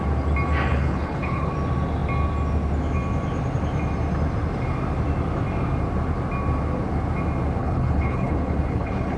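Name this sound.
crossing bell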